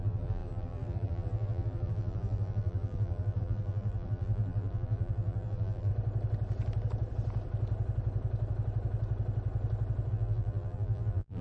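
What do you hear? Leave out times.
Yamaha FZS25 motorcycle's single-cylinder engine running under way, a steady low drone.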